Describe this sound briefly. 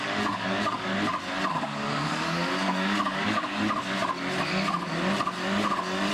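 Ford Sierra Sapphire Cosworth doing a burnout: the engine is held at high revs that waver up and down while the spinning rear tyres squeal and smoke against the tarmac.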